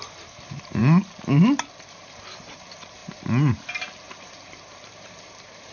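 A man's voice in three short hummed or spoken sounds, over a steady faint hiss with a few light clicks.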